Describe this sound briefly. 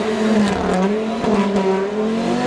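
Red Audi quattro hillclimb race car accelerating hard up the course.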